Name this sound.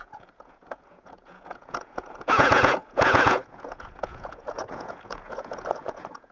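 airsoft gun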